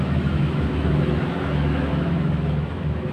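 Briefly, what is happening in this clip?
A motor vehicle going past.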